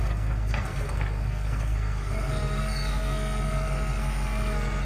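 Hitachi Zaxis 135US excavator's diesel engine running steadily, with a brief clatter about a second in. A steady higher whine joins about two seconds in, typical of the hydraulics working as the bucket moves over the truck.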